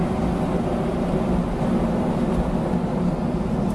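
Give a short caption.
Jet airliner cabin noise while taxiing: the steady hum of the engines with the low rumble of the wheels on the ground.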